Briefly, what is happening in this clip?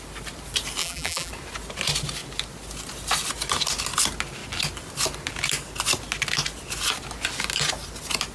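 Tarot and oracle cards being drawn from a deck and laid out one by one on a cloth-covered table.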